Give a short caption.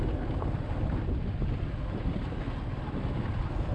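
Motorcycle riding on a rough dirt road: steady wind rush on the microphone over the engine and tyres.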